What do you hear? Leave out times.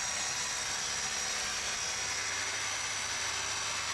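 Electric power saw running and cutting a wooden board at a 45-degree angle, with a steady motor whine.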